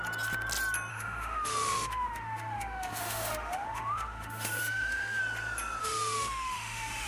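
An emergency siren wailing in slow cycles. The pitch rises quickly and then falls slowly, about twice, over a low pulsing drone.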